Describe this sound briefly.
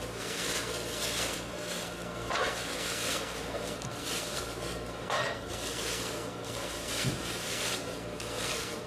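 Plastic wrapping crinkling and cardboard rustling as a big chainsaw is lifted out of its box and unwrapped.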